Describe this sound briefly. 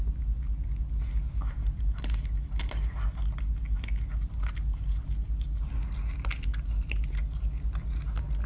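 A caracal biting and chewing raw meat.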